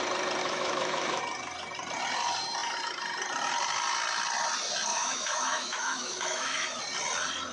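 Car engine idling steadily, heard from over the open engine bay.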